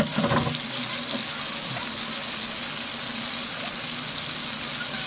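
Battered fish fillets deep-frying in hot oil in a wok: a steady sizzling hiss, with a short louder sound just after the start.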